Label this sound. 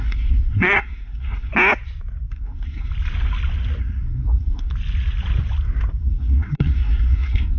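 duck call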